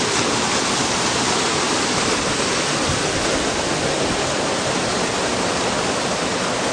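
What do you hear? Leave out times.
Steady rushing of a waterfall close by.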